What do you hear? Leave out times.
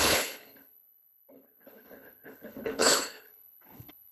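Cordless impact driver on the flywheel nut of a seized Tecumseh lawnmower engine, trying to spin it over.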